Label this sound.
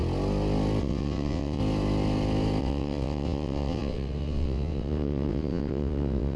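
ATV engine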